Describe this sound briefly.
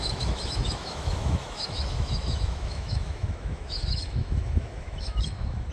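Birds chirping in the dawn chorus, with many short, high calls throughout, over a low, steady rumble of gentle waves washing on a rocky shore.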